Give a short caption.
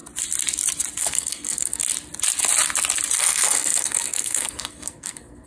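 A Magic: The Gathering booster pack's wrapper being torn open and crinkled by hand.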